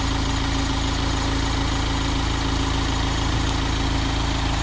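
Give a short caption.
Mahindra Thar's engine idling steadily.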